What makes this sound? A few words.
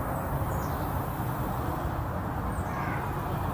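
bird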